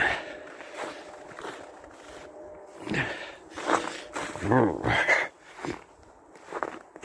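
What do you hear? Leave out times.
Footsteps on icy, snow-dusted pavement.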